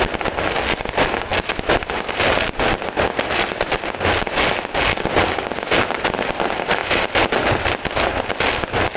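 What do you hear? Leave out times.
Aerial fireworks display.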